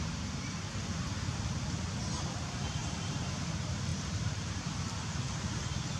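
Steady low rumble of street traffic and wind, with no single sound standing out.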